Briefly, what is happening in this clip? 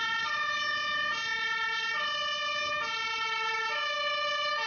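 German two-tone fire engine sirens sounding continuously, alternating between a high and a low note.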